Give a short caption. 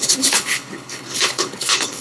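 Kitchen knife cutting through watermelon and knocking on a wooden chopping board.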